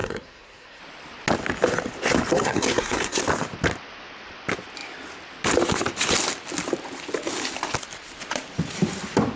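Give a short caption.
Rummaging through a wooden nightstand drawer: irregular rustling, crinkling and knocks of objects being moved about.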